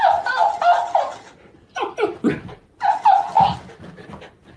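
A dog's whines and grumbles, repeated back in a higher-pitched voice by a talking plush hamster toy, in three short bouts. There is a low thump about three and a half seconds in as the dog jumps away.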